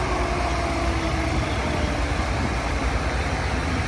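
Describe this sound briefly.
Diesel passenger railcar's engines idling with a steady low rumble at the platform.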